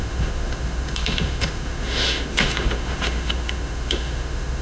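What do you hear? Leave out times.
Scattered small clicks and taps of hands fitting throttle cables into a motorcycle's plastic throttle housing.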